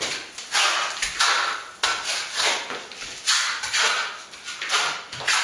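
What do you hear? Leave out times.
A plastering trowel spreading white set-coat plaster over a wall.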